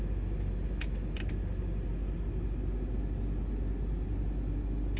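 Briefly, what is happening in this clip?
Airliner cabin noise in flight: a steady, loud low rumble of the engines and the air rushing past the fuselage, with a few faint clicks.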